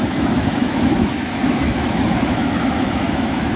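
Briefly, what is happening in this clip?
Surf breaking and washing up the beach: a steady rush of waves.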